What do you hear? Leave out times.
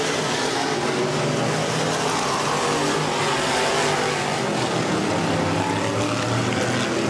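A pack of dirt-track race cars racing, with several engines running at once. Their pitch rises and falls as the cars go through the turns and pass by.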